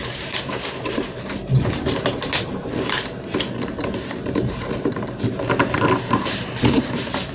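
A sheet of paper being folded and creased by hand on a tabletop: scattered light rustles, taps and crackles as fingers press the folds, with a longer rustle near the end.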